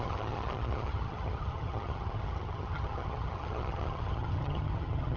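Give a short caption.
Road noise of a car driving in the rain, heard from inside the cabin: a steady low rumble with tyre hiss on the wet road.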